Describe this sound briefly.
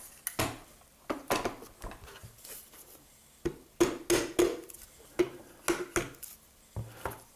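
Rubber mallet tapping repeatedly on the rear barrel band of a Marlin 336W lever-action rifle, working a very tight band loose.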